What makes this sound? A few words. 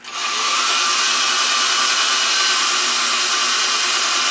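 cordless drill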